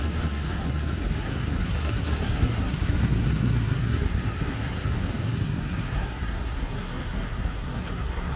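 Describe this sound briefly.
Street traffic on a wet road.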